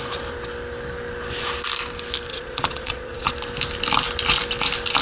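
Small screwdriver clicking and scraping against a brass mortise lock cylinder as the cylinder is taken apart. There is a sharper metallic click about two seconds in and a run of quick clicks near the end.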